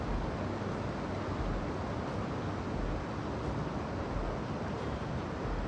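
Steady rushing of river water, an even wash of noise with no let-up.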